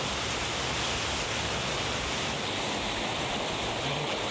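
Steady rush of water pouring over a small rock cascade close by.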